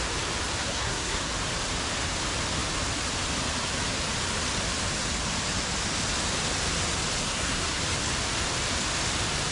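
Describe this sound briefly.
Water pouring over the Sycamore Mills dam on Ridley Creek, running high after heavy rain: a loud, steady rush.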